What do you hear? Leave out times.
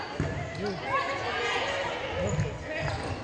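Players and spectators calling out and cheering in an echoing gymnasium during a volleyball match, with scattered thumps of the ball being hit.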